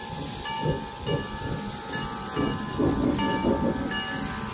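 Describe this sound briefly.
Santa Cruz Portland Cement No. 2 steam locomotive chuffing in a steady rhythm as it pulls its train past, the cars rolling on the rails.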